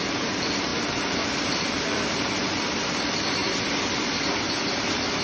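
Heavy-duty wheat cleaning and grinding machine running steadily: a constant loud mechanical whir with a steady low hum beneath it.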